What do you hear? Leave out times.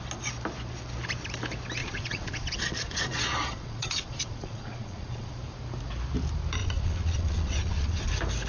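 Chef's knife slicing through a block of grilled halloumi on a wooden cutting board, with scraping strokes, sharp taps of the blade on the board and clinks of a metal carving fork.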